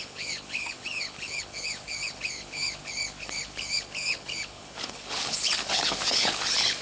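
High-pitched squealing calls: first a regular series of arched squeaks, about three a second, then, about four and a half seconds in, a louder, harsher run of rapid squeals.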